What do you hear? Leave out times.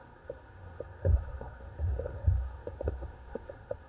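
Water slapping and gurgling against a kayak hull in low, irregular rumbles.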